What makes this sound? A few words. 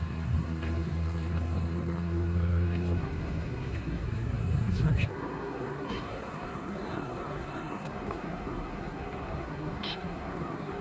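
birds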